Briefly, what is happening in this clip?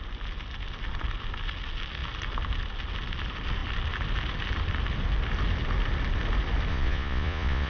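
Mountain bike descending a dry dirt-and-gravel road, picked up by a handlebar-mounted camera.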